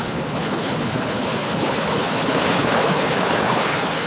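Ocean surf breaking and washing up a beach of fine black pebbles, one wave's rush swelling to its loudest about three seconds in.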